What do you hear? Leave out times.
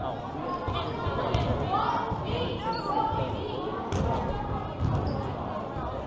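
Indoor volleyball-hall ambience: overlapping voices of players and spectators, with volleyballs thudding and bouncing on the court at irregular moments.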